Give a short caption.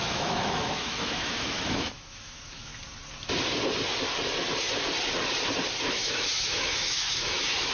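A coin-operated pressure washer's high-pressure water jet hissing as it blasts a snowplow blade and truck front, splashing onto the wet concrete as it washes off road salt and grime.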